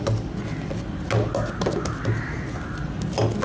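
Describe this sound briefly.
Paratha dough being kneaded by hand in a glass mixing bowl: irregular knocks and clinks against the glass, a few ringing briefly with a glassy tone.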